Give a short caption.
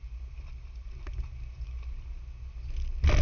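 A 4x4 driving over a rough off-road trail: a steady low rumble with scattered knocks and clunks from the vehicle.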